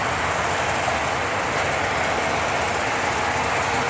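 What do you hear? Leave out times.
Ford 3.5-litre twin-turbo EcoBoost V6 idling steadily under the open hood, very quiet.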